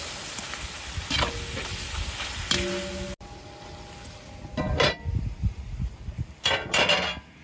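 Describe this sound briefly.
Rabbit pieces with tomato and onion sizzling in a large metal wok-style pot over a wood fire, with a metal spoon scraping and knocking against the pan as the food is stirred.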